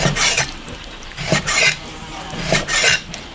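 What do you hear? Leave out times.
A cleaver chopping raw mutton into chunks on a thick wooden chopping block: a run of irregular knocks.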